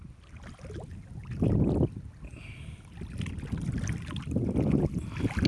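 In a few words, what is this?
water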